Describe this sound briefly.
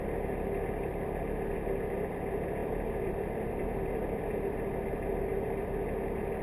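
Off-road vehicle engine running steadily at low revs, with no revving.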